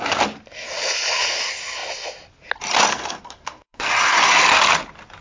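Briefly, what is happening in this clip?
Irregular bursts of rustling and clattering handling noise with a few sharp clicks, broken by short near-silent gaps.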